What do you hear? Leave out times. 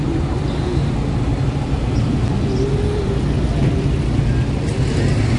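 City street traffic: a steady, unbroken low hum of car engines.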